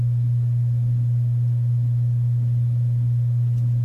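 A steady low-pitched hum, one unchanging tone with nothing else over it.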